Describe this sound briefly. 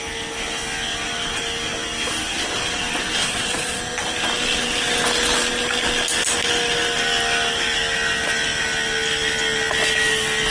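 K'nex ball machine running: its electric motor hums steadily.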